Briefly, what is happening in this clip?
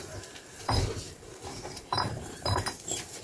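Irregular knocks and clinks, like hard objects being handled and set down.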